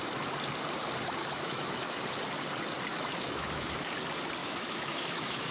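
Steady rush of flowing creek water, with a few faint clicks.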